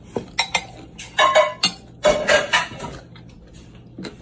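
Close-up eating sounds: fried chicken being bitten and chewed, a quick run of sharp crunches that come loudest in two clusters in the middle.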